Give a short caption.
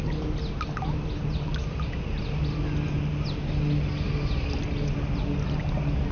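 Water sloshing and trickling around a wading angler, over a steady low hum.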